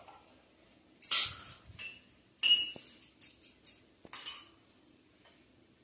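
A metal spoon clinking and scraping against a glass jar of pizza sauce as sauce is scooped out. There are three louder clinks about a second and a half apart, the middle one with a short ring, and lighter taps between them.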